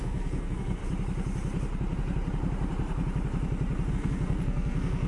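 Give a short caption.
Motorcycle engine idling with a steady, rapid pulse.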